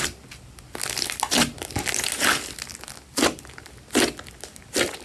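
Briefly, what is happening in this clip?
Hands squishing, pressing and kneading a large mass of glossy slime, with irregular wet crackling and sharp clicks and pops as trapped air is squeezed out.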